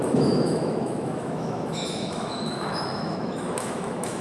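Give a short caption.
Table tennis balls clicking off tables and bats in a large hall, many sharp ticks, some with a short high ping.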